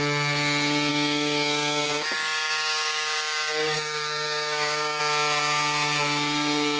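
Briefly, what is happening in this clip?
Pink Power electric cordless scissors running and cutting cardboard.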